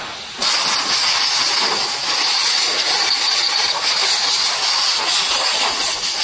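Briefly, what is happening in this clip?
Pressure-washer spray hissing against a car's bodywork: a steady, quieter hiss.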